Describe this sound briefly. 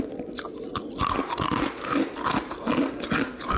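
Hard ice being bitten and crunched between the teeth, close to the microphone, in rapid, steady crunches.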